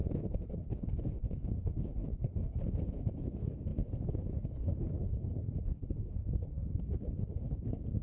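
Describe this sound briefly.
Wind buffeting the camera's microphone: a loud, steady, low rumble with no break.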